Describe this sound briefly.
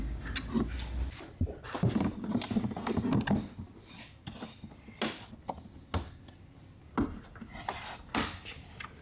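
Hands-on shop work on a motorcycle: a run of sharp clicks, knocks and rustles as plastic packaging, body panels and a hand tool on a battery terminal are handled.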